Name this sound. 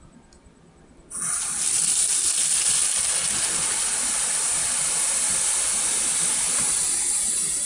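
faucet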